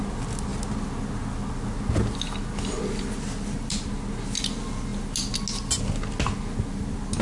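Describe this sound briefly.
Small hand tools clicking and tapping on an SSD's case during disassembly.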